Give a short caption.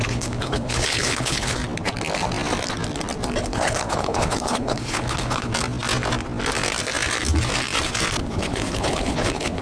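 Paper wrapper rustling and crinkling in irregular bursts as a burger is wrapped by hand, over a faint steady low hum.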